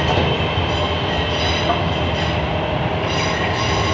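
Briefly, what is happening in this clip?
London Midland Class 323 electric multiple units running past, with a steady electric traction whine made of several tones and wheels clicking over rail joints.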